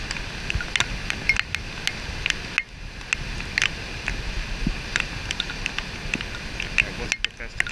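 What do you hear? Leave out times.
Storm surf washing up a beach as a steady rush, with frequent irregular sharp clicks of raindrops striking the camera.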